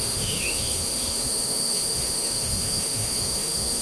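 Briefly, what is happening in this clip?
Steady high-pitched chorus of insects in tropical forest, with a few short, faint bird chirps over it.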